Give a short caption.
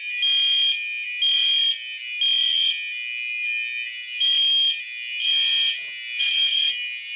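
A pull station handle clacks as it is pulled.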